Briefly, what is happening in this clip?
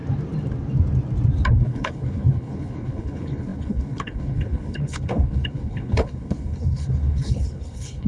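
Car driving on a rain-wet road, heard from inside the cabin: a steady low road rumble with scattered, irregular light taps of raindrops on the car.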